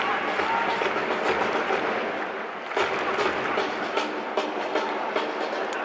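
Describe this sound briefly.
Football stadium crowd clapping.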